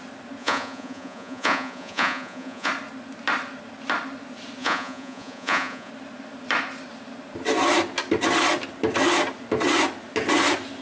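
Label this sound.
food preparation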